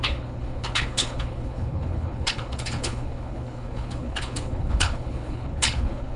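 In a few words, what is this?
clicks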